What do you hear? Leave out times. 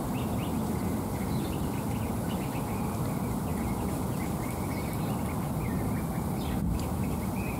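Small birds chirping and twittering faintly and irregularly over a steady low background hum.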